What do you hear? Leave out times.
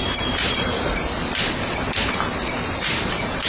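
Steady high-pitched insect chorus, a fast even pulsing trill.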